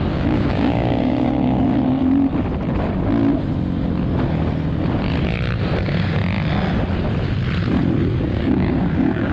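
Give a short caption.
Sport quad's engine heard from the rider's helmet, revving up and down again and again as it is ridden hard over rough dirt track, with wind and other quads' engines mixed in.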